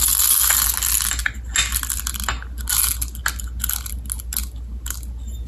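Whole coffee beans poured out of a small dosing cup, a rattling pour for about a second and a half, followed by scattered clicks of beans and the cup, one of them sharp about one and a half seconds in.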